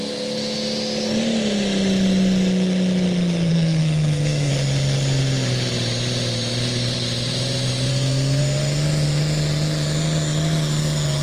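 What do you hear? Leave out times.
Turbocharged diesel pulling tractor under full load. Its engine note and a high turbo whistle climb steadily and grow louder.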